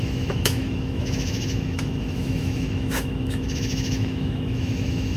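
Night insects chirping in pulsed trains over a faint steady hum, with three sharp clicks spaced about two and a half seconds apart.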